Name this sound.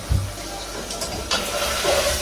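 frying meat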